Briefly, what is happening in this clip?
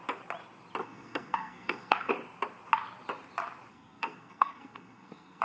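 Table tennis rallies: the plastic ball clicking back and forth off the bats and the table top in quick, alternating taps.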